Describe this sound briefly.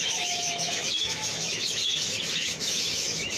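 A flock of budgerigars chattering and chirping without a break.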